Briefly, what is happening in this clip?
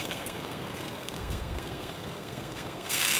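Campfire crackling and hissing with small pops under the spit-roasting leg of lamb.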